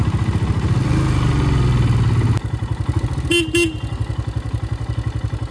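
Royal Enfield Himalayan 411's single-cylinder engine running under way, its note dropping quieter about two and a half seconds in; about a second later a horn gives two short toots.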